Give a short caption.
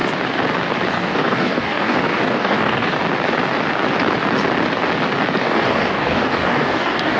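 Steady rain falling, an even hiss of drops on surfaces.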